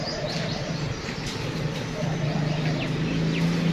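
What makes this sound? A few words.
myna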